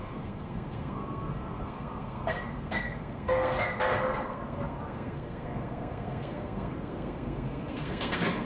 Köln, Maastrichter Str., backyard balcony - neue maas 14, midnight
24.04.2009 00:00 night ambience: radio, kitchen noise, midnight news
Köln, Deutschland, 24 April